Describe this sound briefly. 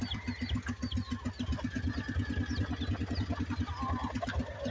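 Small engine running steadily with an even low throb.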